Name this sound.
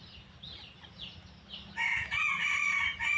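rooster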